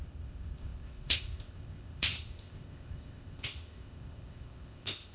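Wall-plate light switches in a three-way lighting circuit flicked four times, each a sharp click, switching the lights on and off from different switches.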